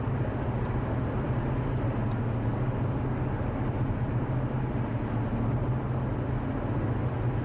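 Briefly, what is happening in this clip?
Steady drone of a car cruising at highway speed, heard from inside the cabin: road and engine noise with a low hum, unchanging throughout.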